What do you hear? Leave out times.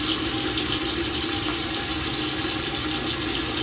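Water running steadily from a bathroom tap, an even hiss.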